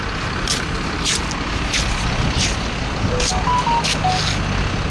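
Outdoor roadside ambience: a steady low rumble of wind and distant road traffic, with scattered short clicks. A little past halfway, a few short whistle-like notes sound at different pitches.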